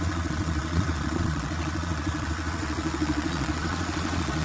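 An engine running steadily at idle, an even hum that does not change, such as the generator or power unit driving a pipe butt-fusion machine.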